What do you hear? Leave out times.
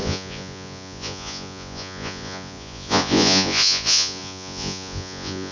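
Plastic toys and a plastic toy bin clattering and knocking as a toddler handles them, in three quick bunches of sharp knocks.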